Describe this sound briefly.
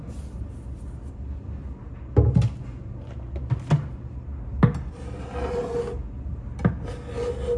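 A chef's knife and a metal baking sheet knocking and scraping on a wooden cutting board.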